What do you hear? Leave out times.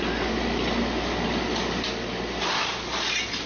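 Yanmar mini excavator's diesel engine running steadily under load, with repeated metallic clanks, knocks and clatter as the bucket tears at a wooden shed and the machine moves on its steel tracks.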